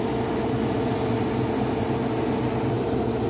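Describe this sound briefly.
Hobby spray booth's extractor fan running with a steady hum, with the hiss of an airbrush spraying paint over it.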